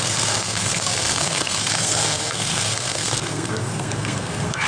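Food frying on a street-food stall's hot cooking surface, a steady sizzling hiss over a low steady hum.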